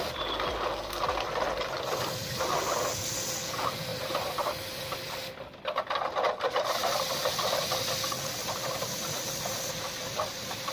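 Water spray hissing against the outdoor condenser unit of a Hitachi split air conditioner as it is washed, with a thin steady tone underneath. The sound dips briefly about five and a half seconds in.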